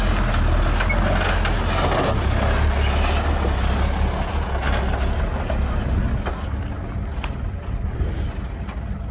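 Dump truck's diesel engine running steadily, a low hum with a noisy haze over it and a few clicks, fading somewhat over the second half.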